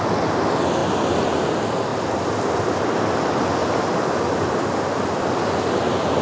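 Sea surf washing steadily on the shore, an even rushing noise.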